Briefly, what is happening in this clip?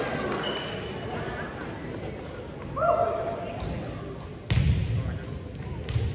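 Volleyball play in an echoing gym: the ball thumps on the hardwood floor several times and is struck with sharp smacks.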